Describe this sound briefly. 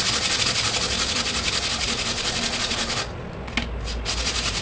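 A thin PVC pipe ring rubbed rapidly back and forth by hand on sandpaper to smooth its cut edge: continuous scratchy sanding in three spells, broken by two short pauses.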